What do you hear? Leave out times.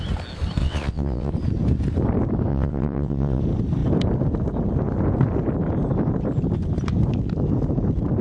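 A horse's hoofbeats at the canter, with a heavy low rumble underneath.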